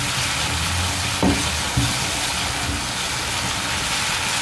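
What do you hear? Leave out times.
Onion-and-tomato spice paste frying in oil in a pan over a raised flame, a steady sizzle as the masala is bhuna-fried so the spices cook through. A spoon stirs it, knocking and scraping against the pan a few times.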